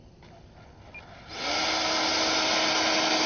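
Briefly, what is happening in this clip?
Electric ducted fan of a Freewing F-86 Sabre 80mm RC jet running close by, a steady loud rush with a high whine.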